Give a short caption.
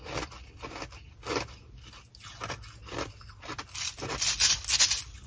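Sonic nugget ice crunched close to the microphone and scraped with a clear plastic spoon inside its plastic bag: a dense, rapid crackling.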